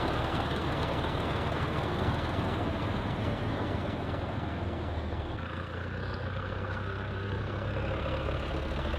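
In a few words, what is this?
truck engine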